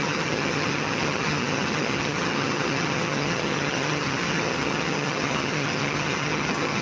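JCB tracked excavator's diesel engine running steadily at an even pitch while the machine crawls up onto a truck's flatbed.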